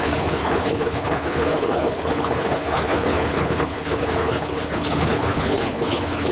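Kawasaki Mule Pro-FXT side-by-side driving over a gravel trail: its three-cylinder engine running steadily under a hiss of tyres on gravel, with scattered clicks of stones.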